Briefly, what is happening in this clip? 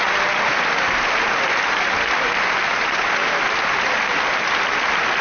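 Audience applauding steadily, a dense, even clapping that keeps up throughout.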